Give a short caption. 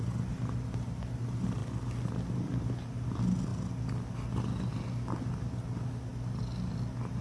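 Domestic cat purring in a steady, continuous low rumble: a mother cat nursing her week-old kittens.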